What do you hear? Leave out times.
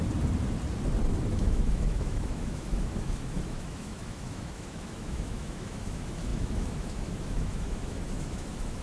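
Steady rain.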